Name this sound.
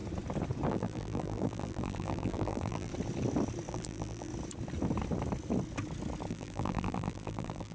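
wind noise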